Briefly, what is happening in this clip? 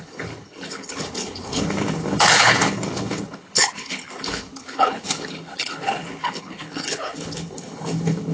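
A kitchen tap runs into a sink while dishes and pots are washed by hand, with water splashing, clinking and several louder clatters.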